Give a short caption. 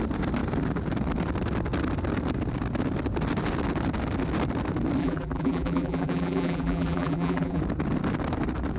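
Heavy wind buffeting on the microphone in the open cockpit of a Caterham Super 7 at speed, with the car's engine running underneath, its note shifting with the revs.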